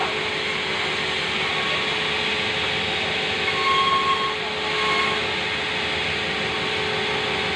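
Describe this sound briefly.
Sawmill saw bench running steadily and ripping a timber plank lengthwise into boards.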